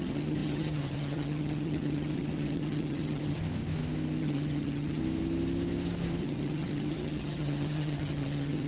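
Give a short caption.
Motorcycle engine running steadily at highway cruising speed.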